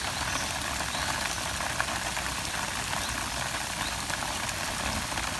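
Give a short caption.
Light rain pattering steadily on wet stone and leaves.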